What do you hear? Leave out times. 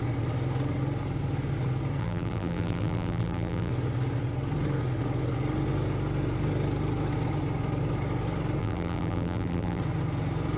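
Trailmaster Hurricane 200X mini bike's four-stroke single-cylinder engine running under way on a trail, at a fairly steady speed with small rises and falls in pitch.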